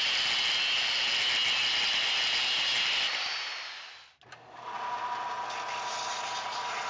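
A power tool cutting through a steel rod, a loud steady whine with grinding noise, stops abruptly a little over three seconds in. About a second later a belt sander starts running with a steady hum, rounding off the end of the rod.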